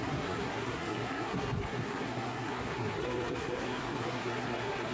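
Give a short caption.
Steady background noise with a faint low hum, broken by a few short, low thumps.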